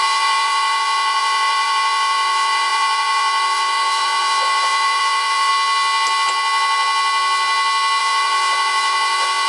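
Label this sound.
lathe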